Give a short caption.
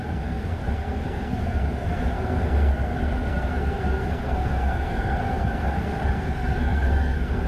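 BART train running along the track, heard from inside the car.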